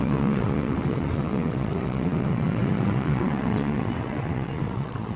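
NJ Transit double-deck passenger train rolling past a station platform: a steady rumble of the cars on the rails that slowly eases as the rear cab car goes by. A short hiss comes just before the end.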